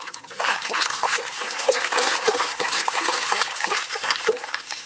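Water sloshing and splashing in a plastic tub as a hand scrubs a muddy plastic toy underwater, a busy run of small irregular splashes starting about half a second in.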